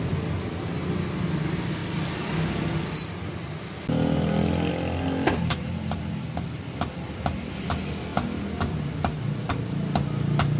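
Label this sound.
hammer on anvil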